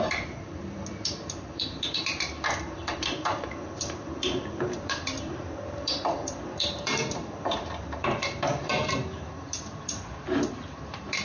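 Stainless steel slotted skimmer clinking against a metal pot of frying oil: irregular sharp clinks, some in quick runs of several.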